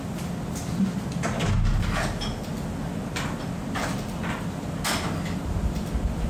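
A few soft knocks and clicks, with a louder low thump about one and a half seconds in.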